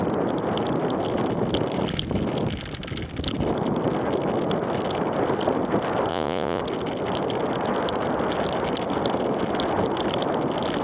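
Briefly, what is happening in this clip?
Steady wind rushing over an action camera's microphone while a recumbent cycle rides at about 15 mph, mixed with the hiss of its tyres on a rain-soaked sidewalk.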